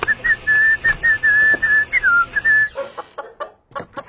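Whistling: a run of short, clear notes held mostly on one high pitch, broken by brief gaps, with one dip lower just past two seconds in. Near the end come a few short, quieter sounds.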